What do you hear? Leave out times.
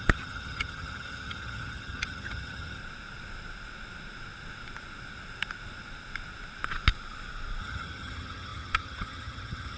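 Steady rushing of a flooded river pouring over a dam weir: a dense, even water noise. Sharp ticks are scattered irregularly through it.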